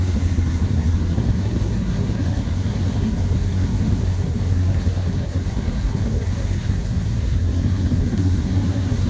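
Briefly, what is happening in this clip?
ATV engines running steadily at low revs: a quad idling close by, with another quad's engine as it wades slowly through deep muddy water. There is a strong, even low hum with no revving.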